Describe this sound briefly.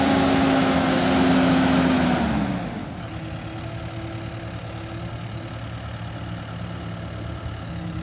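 SkyTrak 8042 telehandler's diesel engine running as the machine drives.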